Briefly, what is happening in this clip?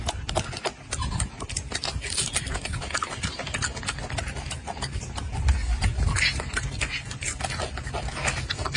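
Close-up, irregular wet clicks and smacks of a golden snub-nosed monkey chewing banana, over a steady low rumble.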